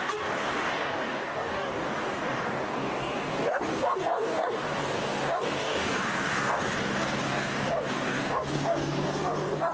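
A small dog barking repeatedly in short barks, over the steady diesel engine and tyre noise of a heavy Scania truck passing close by.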